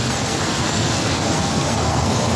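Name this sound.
wind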